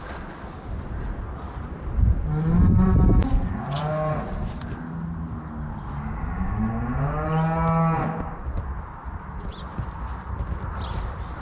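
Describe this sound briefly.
Freshly calved cows mooing.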